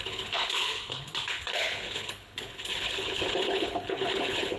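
Mung bean sprouts being pulled out of a cut-open plastic bottle into a stainless steel colander: the plastic crinkles and rustles, with many light clicks and knocks throughout.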